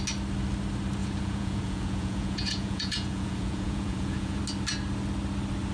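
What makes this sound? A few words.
brake caliper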